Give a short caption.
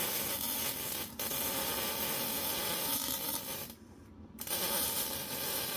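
HZXVOGEN electric welder's arc running in three passes.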